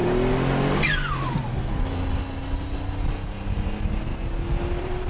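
Built twin-turbo Mitsubishi 3000GT VR4 V6 accelerating hard through the gears. About a second in the revs drop for an upshift and a whistle falls steeply in pitch as the throttle lifts, from the turbos and blow-off valve. The engine then pulls again, rising steadily in the next gear.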